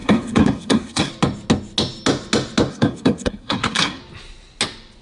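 A hammer tapping rapidly and evenly on metal, about three sharp blows a second, knocking a billet aluminium cross member into place. The blows stop about three and a half seconds in and are followed by one more.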